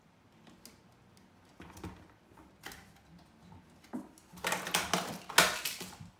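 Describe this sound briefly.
A cat rummaging on a kitchen cabinet shelf, knocking and rattling the bottles and packets there. It makes two long stretches of clattering and rustling.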